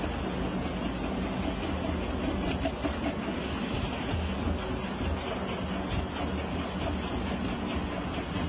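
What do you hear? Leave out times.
Log flume lift-hill conveyor hauling the boat up the incline: a steady mechanical rumble and hum with rapid clattering.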